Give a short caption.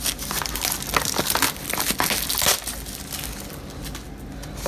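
Plastic shrink wrap being torn and crinkled off a sealed box of trading cards, and the cardboard box being opened.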